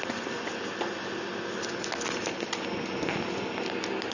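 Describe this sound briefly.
Paper plates burning on a small portable grill, crackling faintly with scattered ticks and pops.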